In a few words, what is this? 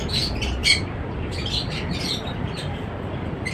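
parrot chick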